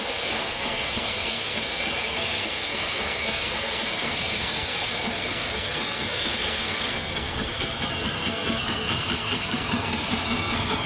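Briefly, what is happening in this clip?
Narrow-gauge steam tank locomotive, WDLR Hunslet 4-6-0T No. 303, hissing loudly as steam blows from its open cylinder drain cocks.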